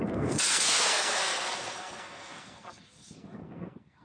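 A model rocket's solid-fuel motor ignites with a sudden loud rush of exhaust about half a second in. The rocket climbs away and the hiss falls in pitch and fades over the next two to three seconds.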